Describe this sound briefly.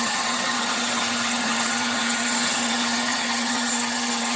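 Electric heat gun running steadily, blowing hot air to shrink heat-shrink tubing onto motor lead wires: a constant rush of air over a steady low hum.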